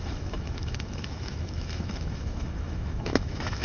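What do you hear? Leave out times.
Dry fish-fry breading being poured from its box into a plastic zip-top bag, the bag crinkling.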